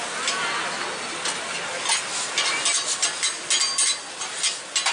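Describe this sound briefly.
Cabbage-and-egg okonomiyaki sizzling on a hot steel griddle.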